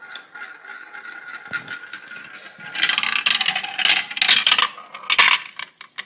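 Glass marble rolling around a plastic funnel with a faint steady whirr, then from about three seconds in loud clattering as it rattles down the plastic track and drops into a bin among other marbles.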